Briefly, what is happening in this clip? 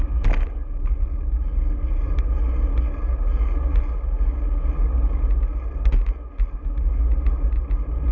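Heavy wind rumble on a bicycle-mounted action camera's microphone while riding in city traffic, with road rattle and scattered sharp knocks from bumps in the pavement.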